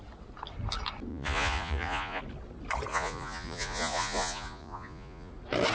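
Water splashing and sloshing in several short bursts as a hooked pickerel is brought to the side of a small boat and lifted from the lake by hand; the loudest splash comes near the end.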